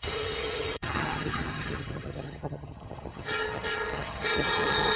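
A short honk, then a long steady blast of a semi truck's horn starting about three and a half seconds in, over outdoor vehicle noise. Just before this, a car's engine runs briefly and cuts off abruptly.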